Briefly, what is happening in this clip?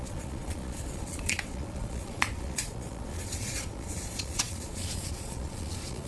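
A few short sharp clicks and light rustles from handling.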